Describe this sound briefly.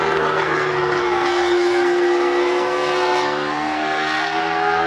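Honda RC213V MotoGP bike's V4 engine running at light throttle on a slow lap.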